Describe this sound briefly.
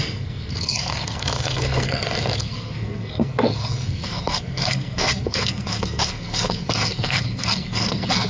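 Metal spoon stirring a thick, wet batter in a bowl.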